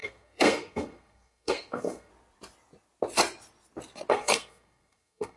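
Disposable gloves being pulled off and on: a string of short, sharp snaps and rustles, about eight at irregular intervals with quiet between.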